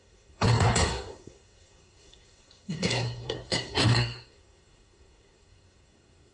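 A cast-iron antique spirit stove knocks down onto a hard tile floor about half a second in. Later its hinged cast-iron lid rattles, then clanks twice as it is swung open.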